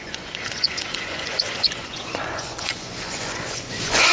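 Near the end, a cast with a baitcasting rod: a swish and the reel's spool whirring as line pays out, its whine falling in pitch as the spool slows. Before it are a few faint, short, high bird chirps and one sharp click.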